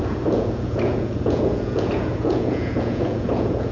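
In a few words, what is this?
footsteps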